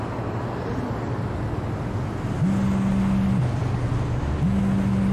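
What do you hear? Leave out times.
Car driving with steady road and engine noise.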